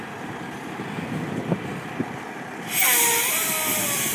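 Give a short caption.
Semi truck's diesel engine running low and steady as the rig creeps.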